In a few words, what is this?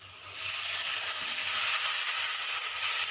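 batter sizzling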